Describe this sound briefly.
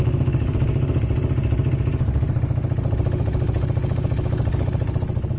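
KTM RC 390 single-cylinder engine starting up and running loudly through its stock muffler, which has been drilled with four 10 mm holes.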